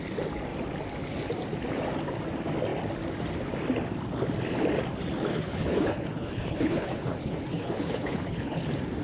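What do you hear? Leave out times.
Small river waves lapping at the shoreline in a steady wash of water, with small irregular splashes.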